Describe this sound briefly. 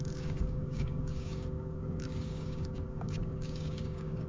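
Steady electric hum of a bow-mounted trolling motor, holding one even pitch, with scattered light clicks and knocks.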